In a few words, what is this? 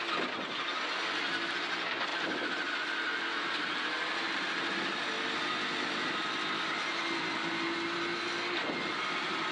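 car engine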